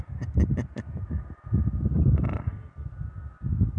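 Wind rumbling unevenly on the microphone, with a few sharp clicks in the first second.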